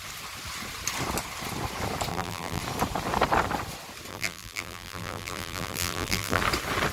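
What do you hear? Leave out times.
Wind-driven rain.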